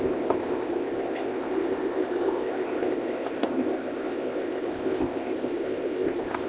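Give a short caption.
A car driving on a rain-wet road, heard from inside the cabin.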